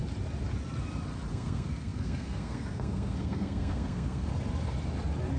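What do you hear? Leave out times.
Steady low rumble of a vehicle travelling over a gravel road, with wind buffeting the microphone.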